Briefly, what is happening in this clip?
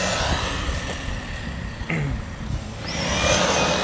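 Brushless 2435 3900 kV motor and drivetrain of an SG1602 1/16-scale RC car whining at high speed as the car runs past several times on asphalt.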